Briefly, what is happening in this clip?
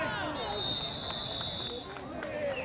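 Spectators yelling and cheering over one another during a football play.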